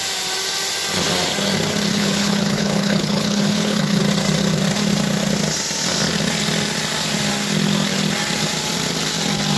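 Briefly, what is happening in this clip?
Small handheld electric saw cutting through an OSB subfloor sheet, running steadily under load.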